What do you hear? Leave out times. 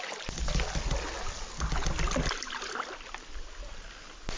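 A canoe paddling away, with paddles dipping and water trickling and lapping at the shore.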